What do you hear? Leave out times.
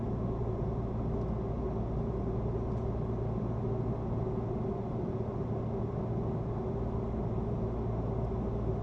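Steady cabin noise inside an Airbus A330-300 in its climb after takeoff: the drone of its Rolls-Royce Trent 700 engines at climb power and the rush of air past the fuselage, with a constant low hum underneath.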